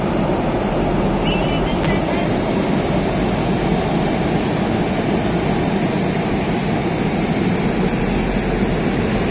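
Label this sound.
rushing water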